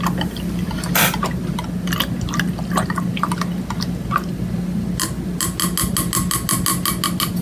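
A spoon stirring chicken broth in a cup, knocking lightly against the side now and then. About five seconds in it speeds into a quick, even run of clinks, about six a second, for a couple of seconds.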